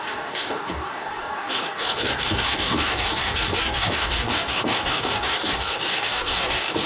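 400-grit sandpaper on a wooden sanding block, rubbed back and forth by hand across a wooden board as a fine-grit stage of hand finishing. After a quiet start, quick, even scratchy strokes begin about one and a half seconds in and keep a steady rhythm of a few strokes a second.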